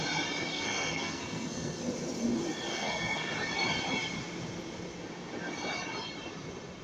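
PKP Intercity passenger coaches running past at speed: a steady rail rumble with high-pitched wheel squeal that comes and goes. The sound fades in the last couple of seconds as the train moves away.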